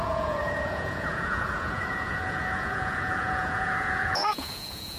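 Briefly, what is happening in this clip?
Wildlife field recordings spliced together.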